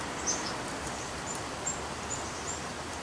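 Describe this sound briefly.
Small songbirds at a backyard seed feeder chirping.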